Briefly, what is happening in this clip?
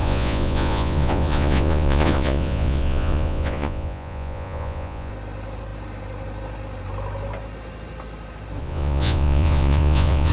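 Diesel engine of a JCB 3DX backhoe loader running under hydraulic load while the backhoe digs and tips soil into a tractor trolley.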